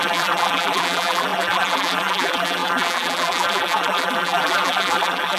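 Small rocky woodland stream running over stones in little cascades, a steady rushing of water.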